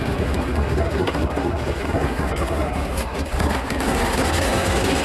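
1988 Pontiac Trans Am GTA's V8 engine idling steadily with the hood open, getting a little louder about three seconds in.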